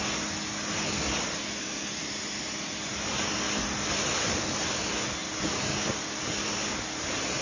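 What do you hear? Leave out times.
Greenworks 1600 PSI electric pressure washer running, its 40-degree nozzle spraying a steady hiss of water against a pickup truck's body panels, with a steady hum from the machine under the spray.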